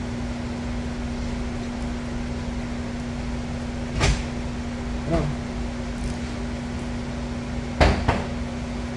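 A steady low hum with two sharp knocks about four seconds apart and a lighter knock between them.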